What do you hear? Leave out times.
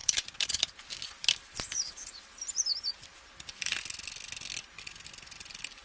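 Plastic casing of an Acer LCD monitor being handled and fitted back together: scattered clicks, rattles and short scraping rasps at irregular intervals.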